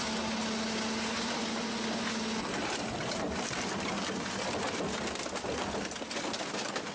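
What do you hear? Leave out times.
Industrial shaft shredder tearing apart a car body: continuous crunching and crackling of metal over the steady hum of the machine.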